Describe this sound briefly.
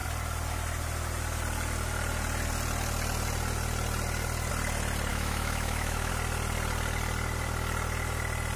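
Swaraj 735 FE tractor's three-cylinder diesel engine running steadily under load as it drags a cultivator on iron cage wheels through flooded paddy mud.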